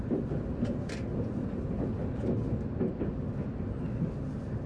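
Steady running noise heard inside the cabin of an E257-series 5500 EMU travelling at speed: a constant rumble of wheels on rail, with a few sharp clicks and knocks.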